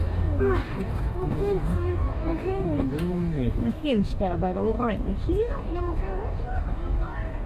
On a path in the forest, watching the downhill city and river. A chairlift with talking passengers floating constantly above my head. Finally I am joined by a dutch tourist family.
Vianden, Berg, Wald, Sessellift
Auf einem Weg im Wald Blick auf die Stadt und den Fluss im Tal. Ein Sessellift mit sich unterhaltenden Passagieren schwebt ständig über meinem Kopf. Am Ende schließt sich mir eine niederländische Touristenfamilie an.
Vianden, forêt de montagne, télésiège
Sur une promenade dans la forêt. Vue de la ville et la vallée du fleuve. Des télésièges avec passagers parlants au-dessus de ma tête. A la fin, une famille de touristes hollandais se joint à moi.
Project - Klangraum Our - topographic field recordings, sound objects and social ambiences
Vianden, Luxembourg